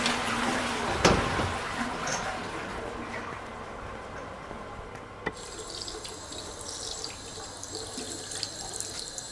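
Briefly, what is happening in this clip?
Water running from a tap into a ceramic washbasin as hands are rinsed under it, splashing with many small crackles. A louder rush opens the sound.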